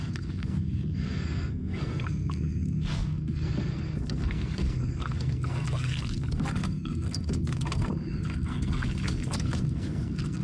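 A hooked fish splashing at the surface beside a kayak as it is reeled in and swung aboard, with scattered clicks and knocks from rod, reel and hull, loudest in the second half. A steady low rumble runs underneath.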